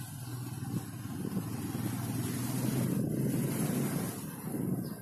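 Motorcycle engine running as it is ridden, a steady low hum with wind rumbling on the microphone; it grows louder through the middle and eases off near the end.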